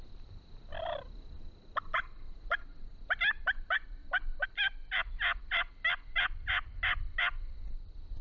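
Wild turkey calling: one short call about half a second in, then a long run of nearly twenty sharp notes, about three a second, that come quicker and grow louder before stopping near the end.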